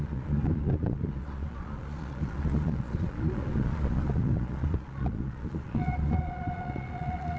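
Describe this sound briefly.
Busy outdoor background of distant voices and wind.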